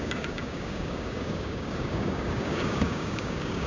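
Ocean surf washing and breaking over the rocks below, with wind buffeting the microphone. A few light clicks about half a second in and a dull thump near three seconds.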